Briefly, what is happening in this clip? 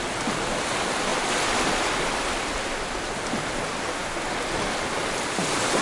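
Ocean waves washing against shoreline rocks.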